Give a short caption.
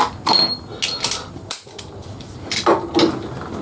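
Scattered metallic clicks and knocks as a socket torque wrench is set onto nuts and bolts on the engine.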